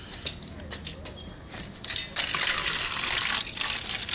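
White vinegar being poured from a plastic gallon jug into a plastic bottle, splashing unevenly as the bottle fills, loudest about halfway through.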